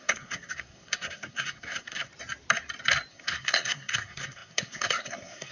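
Soft, irregular small metallic clicks and ticks as the drive pin is screwed by hand onto the threaded motor shaft of an Oster blender, metal parts turning against each other.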